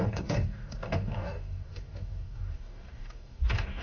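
Irregular light clicks and knocks of bolts, brace and hand tools being handled under a car, with a duller thump about three and a half seconds in.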